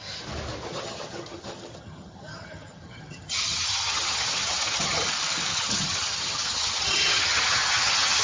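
Dosa batter sizzling on a hot tawa. A steady hiss starts suddenly about halfway through as batter is poured onto the griddle and spread with a ladle, after a quieter first half.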